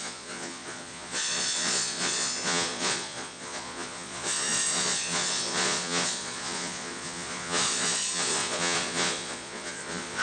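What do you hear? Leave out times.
Freight train hopper cars rolling over a railroad diamond crossing.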